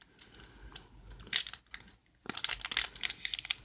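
Foil wrapper of a Pokémon trading card booster pack crinkling as it is gripped and pulled open by hand. Scattered crackles at first, a brief lull about two seconds in, then dense crackling.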